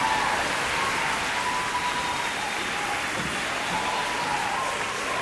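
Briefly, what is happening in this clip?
Long, steady applause from many people clapping, with a few faint voices mixed in.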